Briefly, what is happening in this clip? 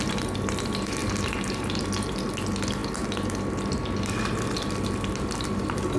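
Coated chicken pieces frying in oil in a nonstick pan.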